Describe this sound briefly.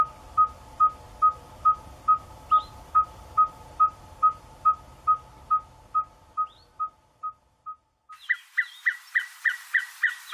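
Red-fronted tinkerbird calling.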